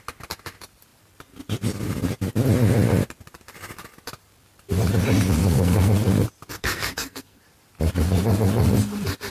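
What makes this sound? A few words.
dog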